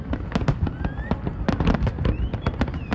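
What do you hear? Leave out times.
Aerial fireworks display.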